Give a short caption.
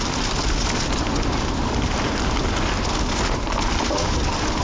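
Canyon Spectral CF 7 mountain bike ridden over a dirt trail covered in dead leaves: a steady rumble of its tubeless tyres and wind on the microphone, with scattered clicks and knocks from the bike.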